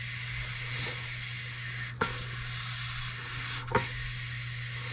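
Compressed air hissing steadily through a model Stuart beam engine that is fed air but does not run because its valve timing is out, with a few sharp clicks, the clearest about two seconds in and about four seconds in.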